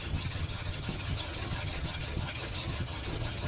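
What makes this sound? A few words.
knife sharpening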